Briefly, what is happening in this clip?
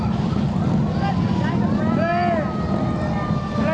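Police motorcycles riding slowly past with a steady low engine rumble.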